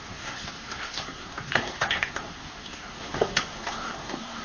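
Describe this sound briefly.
Fish frying in hot oil in a pan, a faint steady sizzle, with scattered light clicks and knocks of a utensil stirring against the pan.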